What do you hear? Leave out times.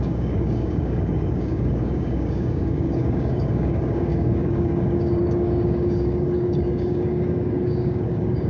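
Steady engine and tyre noise inside a vehicle's cab cruising at highway speed, with a constant hum over a low rumble.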